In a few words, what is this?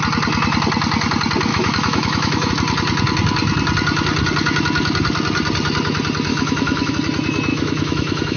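walking tractor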